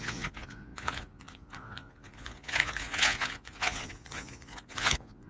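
A plastic 3x3 Rubik's cube having its layers turned by hand, making quiet, irregular clicks and short scratchy rasps as the faces snap round.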